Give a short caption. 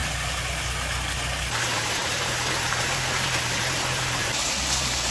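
Water splashing down a small stepped stone waterfall into a pond.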